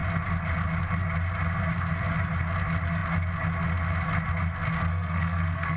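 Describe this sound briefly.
Steady rumble and wind noise of a bicycle in motion, picked up by a GoPro action camera riding along, unchanging throughout.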